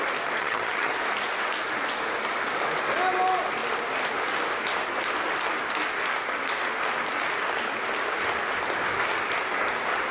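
Concert-hall audience applauding steadily, a dense even clapping. A single voice calls out briefly about three seconds in.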